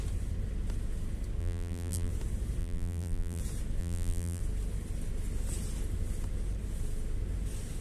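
Steady low rumble of a GAZ-A68R52 City minibus on the move, heard from inside the passenger cabin. There is a sharp click about one and a half seconds in and a few brief hissing sounds after it.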